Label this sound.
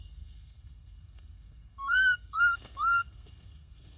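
bird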